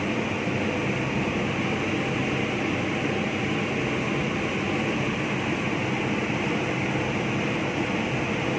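Steady mechanical drone from a running machine, even and unbroken throughout.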